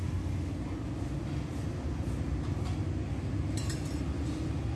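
Steady low rumble of road traffic. About four seconds in, a metal spoon clinks briefly against a ceramic bowl of rice porridge.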